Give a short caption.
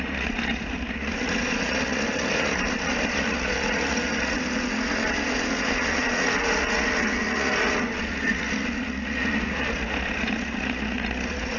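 Modified race car engine running at racing speed, heard on board; its pitch climbs again and again as it accelerates and drops back as it lifts, with other cars' engines running close by.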